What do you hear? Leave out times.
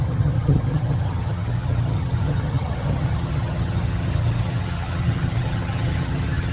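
A large vehicle engine runs nearby with a steady low hum.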